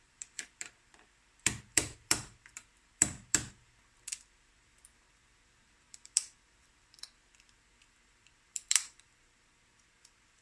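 Metal ginger pounder tapping a boiled crab leg to crack its shell: a run of sharp knocks, light at first, then five hard strikes about one and a half to three and a half seconds in. A few single cracks follow as the broken shell is pulled apart by hand.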